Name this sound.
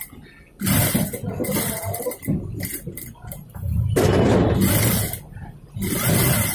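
sewing machine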